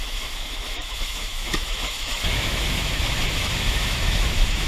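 Water rushing and spraying as wakeboards cut across a lake, with wind buffeting the microphone. The wind is heavier from about halfway through.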